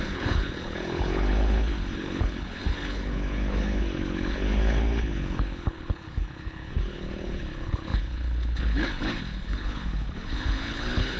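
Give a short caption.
Single-cylinder dirt bike engine under way, revving up and easing off again and again as the rider works the throttle and gears on a rough trail, over a steady low rumble of wind on the microphone.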